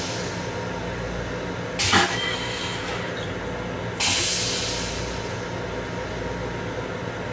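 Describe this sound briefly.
Steady running hum of an M7 electric railcar heard inside its small restroom.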